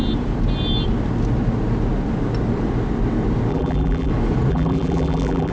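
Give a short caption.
A car driving at town speed, heard from inside the cabin: a steady low rumble of engine and road noise.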